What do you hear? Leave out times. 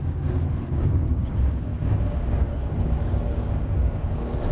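BMW M3 race car's engine heard from inside the cockpit, pulling hard through the gears with several upshifts.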